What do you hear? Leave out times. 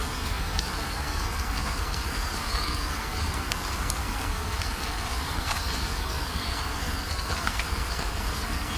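Steady rain-like background noise with a deep rumble underneath and faint high chirps now and then.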